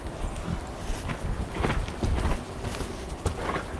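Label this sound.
horse hooves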